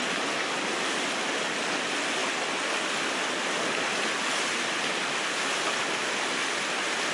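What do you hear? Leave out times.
Steady rush of water as the outrigger canoes move through it, a constant hiss with no rhythm.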